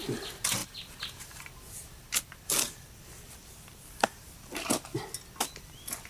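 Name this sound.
clicks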